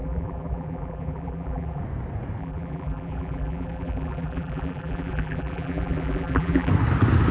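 An Amtrak passenger train led by two Siemens ALC-42 Charger diesel locomotives approaches from a distance. Its low rumble grows steadily louder over the last few seconds.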